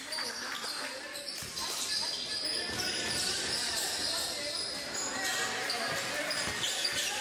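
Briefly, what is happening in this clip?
Basketballs bouncing on a gym floor among indistinct voices of players and onlookers, echoing in a large gym.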